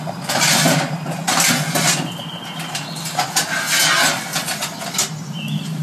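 Irregular clicks and knocks as the tin hatch of a small olive-oil-can wood stove is opened by a gloved hand, over a steady low hum. A few short high chirps come near the middle and the end.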